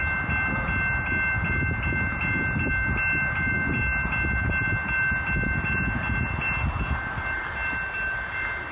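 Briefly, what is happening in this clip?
Railway level-crossing warning bell starting up and ringing continuously as the crossing signals activate, over a low rumble of wind on the microphone.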